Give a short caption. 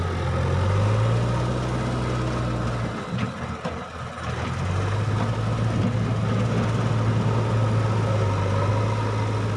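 JCB 3DX backhoe loader's diesel engine working under load as the front bucket pushes stone and soil; the engine note drops and picks up again a few times.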